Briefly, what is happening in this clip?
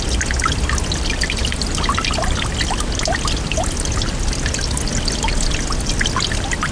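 Steady trickling water with many small, irregular drips and splashes.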